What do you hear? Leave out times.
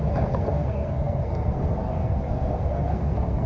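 Paddle strokes and water lapping against a sit-on-top fishing kayak as it is paddled, over a steady low rumble.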